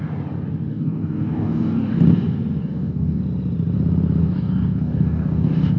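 Harley-Davidson motorcycle engine running steadily at low speed, heard from the rider's seat. There is one brief loud knock about two seconds in, and the engine note grows a little louder after it.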